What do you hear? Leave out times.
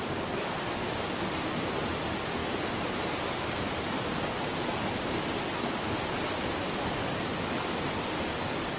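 Creek water rushing over a small rocky cascade.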